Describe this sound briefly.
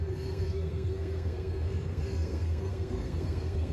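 Norfolk Southern freight cars rolling over a railroad bridge overhead: a loud, steady low rumble with a steady wheel-squeal tone.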